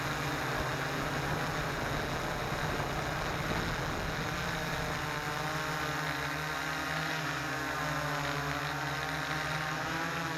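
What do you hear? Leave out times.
Hexacopter's electric motors and propellers whining, heard from the onboard camera, with wind buffeting the microphone.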